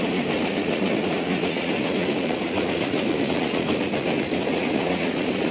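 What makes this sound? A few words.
train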